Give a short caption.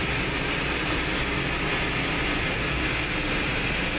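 Boiler room machinery running: a steady low hum under an even hiss that does not change.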